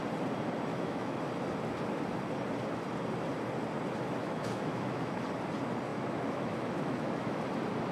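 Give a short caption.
Steady, even background hiss with no distinct events: the gym's room tone.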